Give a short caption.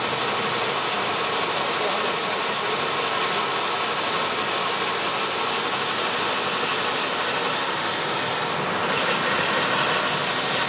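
Model gas turbine in a scale GT3 locomotive running steadily: an even, jet-like rush with a faint whine.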